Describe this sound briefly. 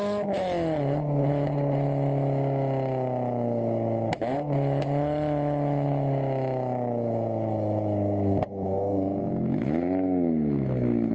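NC Mazda MX-5's four-cylinder engine heard at the tailpipe through a Tomei ExPreme Ti titanium midpipe and muffler, with a very aggressive note. It is revved up and down over and over, each rev rising and falling in pitch.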